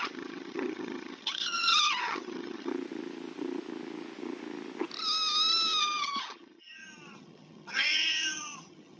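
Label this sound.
cat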